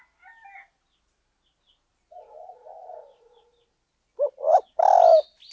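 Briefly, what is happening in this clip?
Spotted doves cooing.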